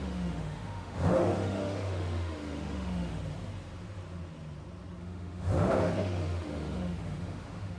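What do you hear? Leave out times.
Ram 1500's 5.7-litre HEMI V8 idling through a high-flow KM sports muffler and twin tailpipes.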